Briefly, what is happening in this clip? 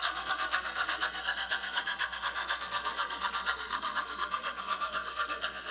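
HO scale model train running along the track: a fast, even rattle of the wheels and the locomotive's drive that fades steadily as the train moves away.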